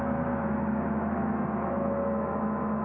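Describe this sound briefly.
Gong sounding continuously in a dense, steady wash with no distinct strikes.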